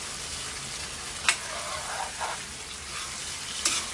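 Chicken and potato curry sizzling as it fries in a wok while a spatula stirs it, with a few short scrapes. The spatula knocks sharply against the pan twice, about one and a half seconds in and again near the end.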